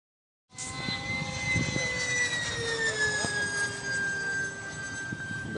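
Ducted-fan model F-16 jet flying, a steady high whine with several tones that drops slightly in pitch partway through as it passes.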